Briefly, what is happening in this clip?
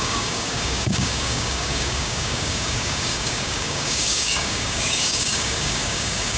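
Sharp knocks of hand tools striking wood, some single and some in quick runs of four or five strikes, with a duller low thump in between.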